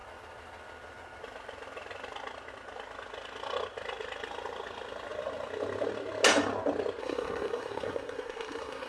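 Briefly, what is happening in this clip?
Heavy diesel engines of a crawler bulldozer and a loaded log truck working hard together to haul the truck up a steep grade.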